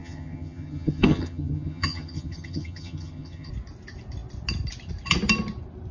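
A spoon stirring cocktail sauce in a ceramic bowl, with several sharp clinks against the bowl's side.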